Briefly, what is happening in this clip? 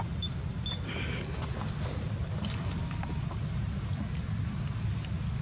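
Outdoor ambience: a steady low rumble and a constant high thin whine.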